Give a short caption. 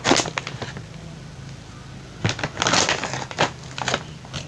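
A plastic snack bag crinkling and tearing open with a few sharp cracks.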